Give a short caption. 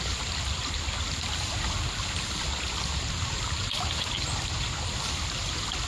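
Shallow stream trickling steadily over rocks, with a low rumble underneath and a few faint high ticks. A single sharp click sounds late on.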